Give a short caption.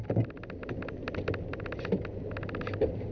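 Small outboard motor running steadily.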